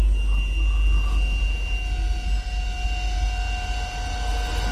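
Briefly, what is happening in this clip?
Horror-film soundtrack drone.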